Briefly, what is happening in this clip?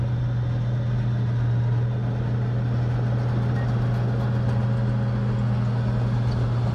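Crawler bulldozer's diesel engine running steadily with a low, even hum while it pushes sand.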